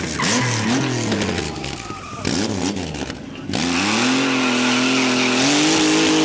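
Large Triumph cruiser motorcycle revved up and down in short blips. About three and a half seconds in, it is held at high revs while the rear tyre spins and squeals in a burnout.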